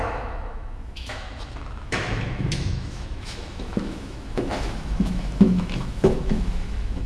pension Spree, Wilmersdorf, Berlin - lift, wooden staircase, walking
Sonopoetic paths Berlin